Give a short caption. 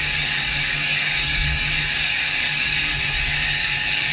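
CNC milling machine running steadily while machining a part, an even mechanical whirr with a hiss-like upper band and a low hum.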